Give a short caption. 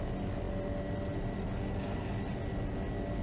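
Race car engine heard from on board at speed, loud and steady, its note rising slowly as the car accelerates.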